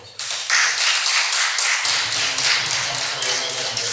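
An audience clapping: a dense run of claps that starts about half a second in and keeps on.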